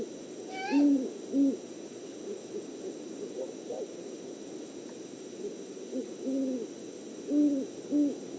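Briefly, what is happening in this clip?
A pair of great horned owls hooting back and forth in a courtship duet, one voice deeper than the other, with many hoots in quick series.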